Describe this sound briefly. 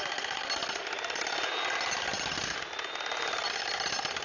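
Corded 120-volt electric jackhammer chiselling into a buried concrete footing.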